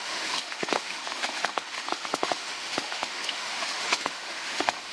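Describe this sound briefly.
Steady rain falling on leaves: a constant hiss with many separate sharp drop hits scattered through it.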